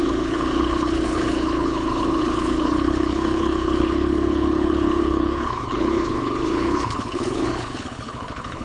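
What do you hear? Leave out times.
KTM enduro dirt bike's single-cylinder engine running under throttle on a trail ride.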